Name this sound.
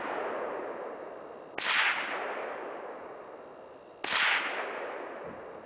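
rifle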